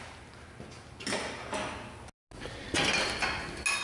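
Steel hand tools and suspension parts clinking and clattering in a few short bursts, with a brief ringing to some of the hits and a moment of dead silence just past the middle.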